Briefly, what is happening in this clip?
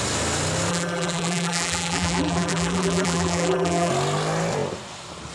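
Mercedes-Benz E63 AMG W212's V8 accelerating hard away.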